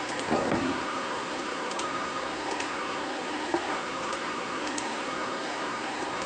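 Sparse clicks of a computer mouse and keyboard being worked, a louder one about half a second in, over a faint steady hum.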